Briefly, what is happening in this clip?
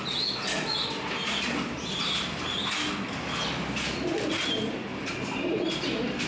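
Birds chirping with short high notes and a pigeon or dove cooing, mixed with scattered sharp taps and knocks close by.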